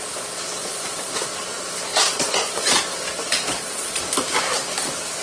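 Paper and cardboard packaging being handled while an air-pump box is unpacked: a faint steady hiss, then from about two seconds in a string of short rustles and crinkles, several a second apart.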